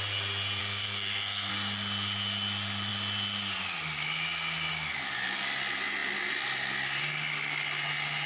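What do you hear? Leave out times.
Rupes dual-action polisher running steadily against the car's door paint during machine polishing for paint correction.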